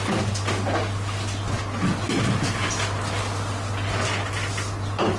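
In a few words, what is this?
construction work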